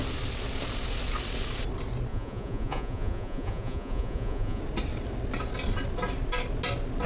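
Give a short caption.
Chopped vegetables sizzling in oil in a kadai while a steel spoon stirs them, scraping and clinking against the pan.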